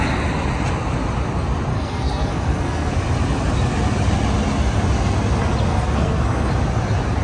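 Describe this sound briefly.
Street traffic noise.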